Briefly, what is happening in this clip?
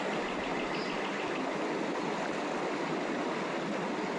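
Steady rush of a flowing creek.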